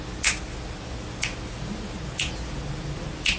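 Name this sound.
clicks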